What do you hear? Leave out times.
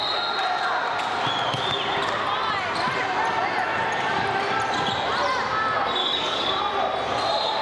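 Sound of a basketball game in a large gym: overlapping voices of players and spectators calling out, the ball bouncing on the hardwood, and several short high sneaker squeaks on the court.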